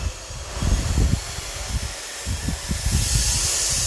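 A steady hissing noise with irregular low rumbling underneath, the hiss growing brighter about three seconds in.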